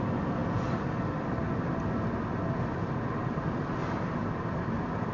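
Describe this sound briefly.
Steady engine and road noise heard from inside a moving car.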